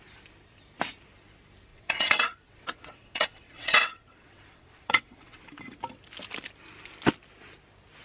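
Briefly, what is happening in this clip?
Wood fire crackling with scattered pops in a small perforated metal box stove.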